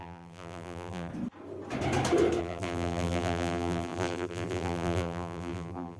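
Pigeons cooing, faint at first and much louder from about one and a half seconds in.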